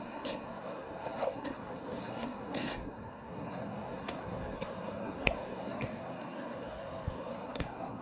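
Two runs of four sharp clicks, about half a second apart, starting a little after halfway, over a steady background hiss.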